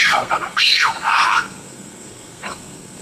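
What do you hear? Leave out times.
Gelada baboons calling.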